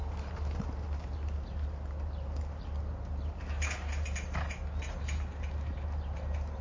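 Hoofbeats of a horse and a cow moving across a dirt pen as the horse works the cow, scattered knocks over a steady low rumble, with a cluster of sharper knocks about four seconds in.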